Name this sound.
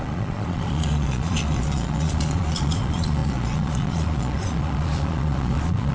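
knife sharpening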